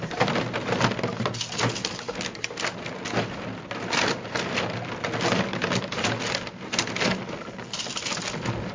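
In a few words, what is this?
plastic bottles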